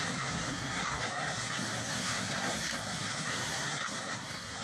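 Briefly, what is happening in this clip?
Tub grinder's heavy diesel engine running under load while grinding oversize bark screenings, a steady loud drone of engine and grinding.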